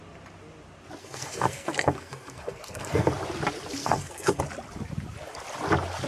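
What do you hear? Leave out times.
Wooden rowboat being rowed, heard from aboard.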